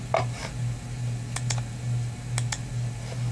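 Computer mouse button clicks, about six in all, the loudest about half a second in and two of them in quick pairs, over a steady low hum.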